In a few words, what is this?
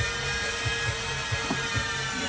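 bike trainer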